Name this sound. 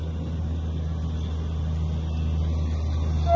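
train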